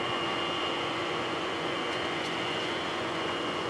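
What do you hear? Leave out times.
Distant jet whine of an EA-6B Prowler's twin Pratt & Whitney J52 turbojets on landing approach: a steady hiss with a thin high whistle and a lower hum, holding level throughout.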